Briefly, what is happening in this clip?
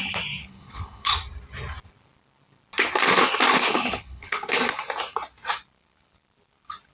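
Crunchy puffed snacks (Alamii chicken mushroom puffs) being bitten and chewed close to the microphone.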